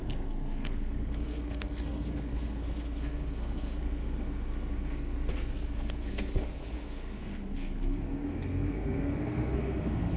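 Mercedes-Benz Citaro city bus standing with its engine idling steadily at the rear, with scattered clicks and one louder knock about six and a half seconds in.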